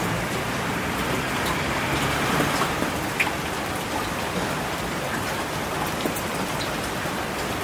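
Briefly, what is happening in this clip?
Steady rain falling.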